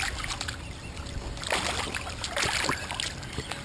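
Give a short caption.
Pool water sloshing and splashing right at a GoPro camera at the water's surface while a small terrier swims and paddles.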